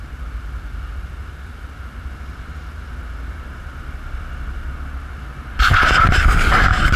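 Handling noise from the camera being picked up and carried: loud rubbing, scraping and knocks on the microphone that start suddenly about six seconds in, after a few seconds of faint steady background noise.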